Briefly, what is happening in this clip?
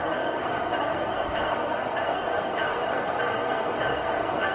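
MTH model freight train running along its track.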